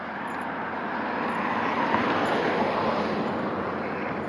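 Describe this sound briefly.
A car passing by.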